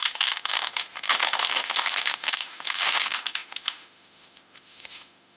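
Clear plastic cellophane bag crinkling as a bundle of die-cut paper labels is pulled out of it and handled. Near the end this drops to faint paper rustling.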